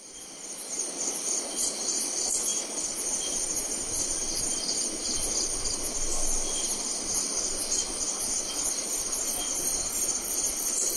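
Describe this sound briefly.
A chorus of crickets chirping steadily, high-pitched and pulsing, over a soft rustling noise that swells and fades.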